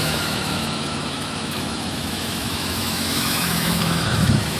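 Engine hum with wind and road noise from a vehicle driving along a road. The sound is steady and swells briefly near the end.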